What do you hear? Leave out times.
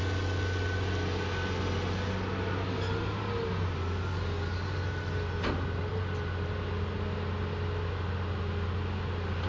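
Caterpillar 330 hydraulic excavator's diesel engine running steadily with a deep hum, with a steady whine from the hydraulics over it and a few short knocks.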